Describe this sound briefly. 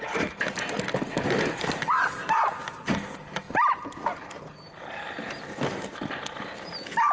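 Harnessed Samoyed sled dogs giving short, high yips and whines, about five scattered calls.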